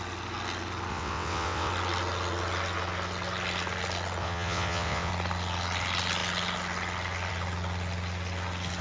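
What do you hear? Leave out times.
Robinson piston helicopter flying low, a steady low rotor beat and engine hum that swells and eases a little in loudness.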